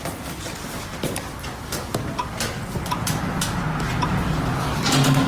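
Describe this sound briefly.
Cardboard packages and a plastic bag being handled at a post office self-service kiosk.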